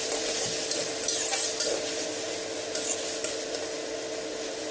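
Metal spatula stirring and scraping sliced meat around a wok while the meat sizzles in hot oil, with irregular scrapes over a steady hiss and a faint steady tone underneath.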